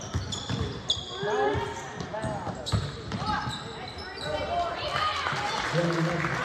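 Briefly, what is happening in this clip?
A basketball bouncing on a hardwood gym floor.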